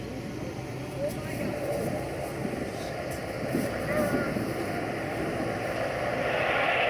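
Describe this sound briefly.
Twin General Electric J79 turbojets of an F-4 Phantom on a low flyby: jet noise building as it approaches.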